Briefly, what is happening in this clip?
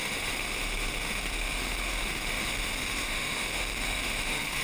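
Racing kart's small engine running under load on a wet track, its pitch rising and falling through the corners, with a steady hiss of tyres throwing up water, heard from a camera on the kart.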